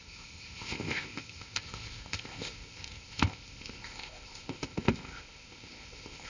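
Near quiet: a few faint, sharp clicks and taps, the loudest about three and a half and five seconds in, over a faint steady high tone.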